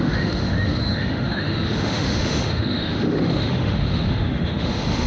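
Small birds calling in short, repeated chirps over steady wind and outdoor noise, with a quick trill of notes around the middle; a soft bump about three seconds in.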